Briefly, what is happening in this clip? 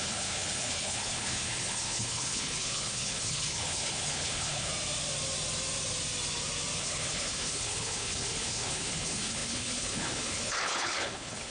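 Steady loud hiss with a low hum underneath, typical of workshop background noise.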